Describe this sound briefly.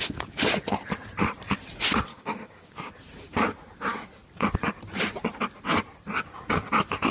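Bull terrier panting hard right at the microphone: many short, quick, irregular breaths through its open mouth.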